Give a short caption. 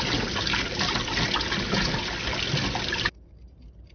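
A cucumber being rubbed with coarse salt in a stainless steel sink.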